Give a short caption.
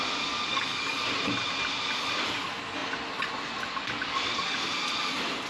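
Tap water running steadily into a sink as fish are rinsed and cleaned.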